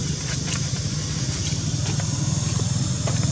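Steady low rumble of outdoor background noise, with a few faint scattered clicks.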